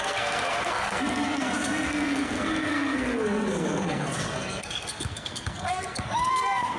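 Live basketball game sound in an arena: a ball bouncing on the hardwood court amid players' shouts, with one long call that falls in pitch about one and a half seconds in.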